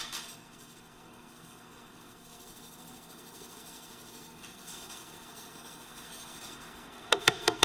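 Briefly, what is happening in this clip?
A clear liquid is poured into a stainless steel pan of sauces and spices, with a quick run of about six sharp taps just before it. A single loud knock and some clatters follow, over a steady low hum.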